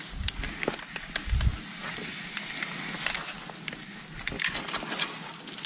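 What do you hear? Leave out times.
Conifer branches and needles rustling and scraping against a climber and his rope as he descends through a tree's crown, with many sharp crackles and snaps of twigs.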